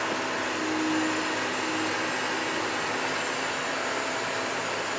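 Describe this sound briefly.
Komatsu PC200 hydraulic excavator working: its diesel engine and hydraulics run steadily with a constant hum and whine, the tones shifting a little now and then as it digs and swings loads of soil into a dump truck.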